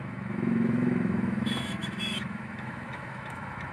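Road traffic in a jam heard from inside a car: a steady rumble of engines with a low drone that swells and fades over the first couple of seconds. Two short, high-pitched horn beeps come about two seconds in.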